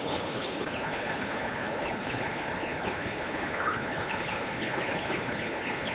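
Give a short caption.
Forest ambience.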